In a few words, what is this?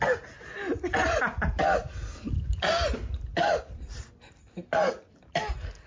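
voice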